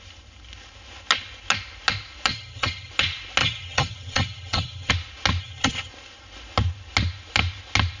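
Steady hammering, about two and a half blows a second, driving wooden stakes into the forest ground. Each blow is a sharp knock with a dull thud, with a short pause halfway through.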